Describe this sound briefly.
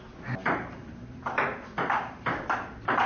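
Table tennis rally.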